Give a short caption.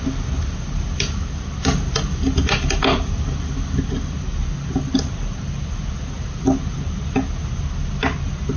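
A dozen or so faint, irregular clicks of a lock pick and tension wrench in a pin-tumbler lock cylinder, the pick tip poking blindly at the pins while searching for them.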